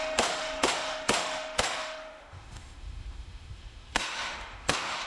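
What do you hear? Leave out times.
Smith & Wesson 327, an eight-shot .357 Magnum snub-nose revolver, fired in quick strings.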